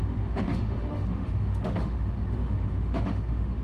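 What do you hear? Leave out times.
JR West 223 series electric train running along the line, heard from on board: a steady low rumble with regular clicks of the wheels passing over rail joints.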